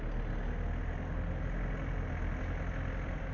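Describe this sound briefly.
A small lift truck running as it drives along, a steady low rumble with a motor tone that slowly rises and falls as it speeds up and slows down.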